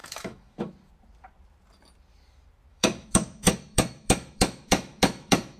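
A few light metal clicks and scrapes, then, about three seconds in, nine sharp hammer blows at about three a second on a chisel or pry tool set into the car's quarter-panel seam. Each blow rings briefly off the sheet steel. The blows are working the panel loose where heat-softened panel bond holds it to the body.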